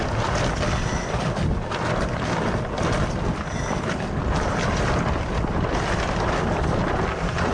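Steady wind rushing and buffeting the microphone on the deck of a sailing yacht under sail, with no engine running.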